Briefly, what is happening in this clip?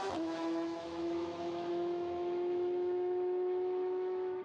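Judd GV4 V10 of a 2002 Dome S101 prototype racing car, a loud high-pitched scream at high revs.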